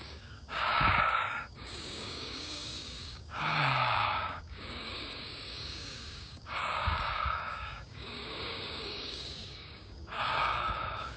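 A man doing deliberate deep breathwork: four loud, rushing breaths of about a second each, roughly three seconds apart, each followed by a softer, longer breath.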